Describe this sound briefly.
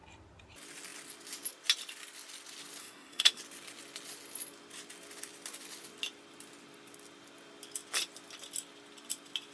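Small metal parts clinking and clicking as steel bolts, nuts and mounting brackets are handled and fitted onto LED light bars.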